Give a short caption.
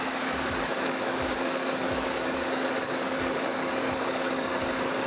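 Truck-mounted concrete pump and concrete mixer truck running steadily during a pour: a continuous diesel engine drone with a steady hum over a low, uneven rumble.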